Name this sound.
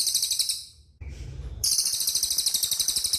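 songbird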